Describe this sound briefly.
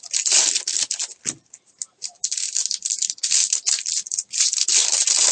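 Trading-card pack wrappers being torn open and crinkled by hand.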